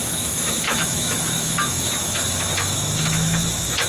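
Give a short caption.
Steady insect chorus of crickets.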